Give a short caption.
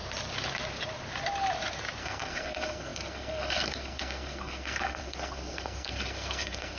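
Fresh leaves being plucked from a shrub by hand.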